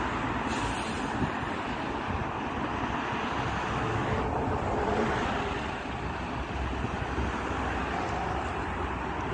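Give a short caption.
Steady road traffic noise from vehicles passing on the road.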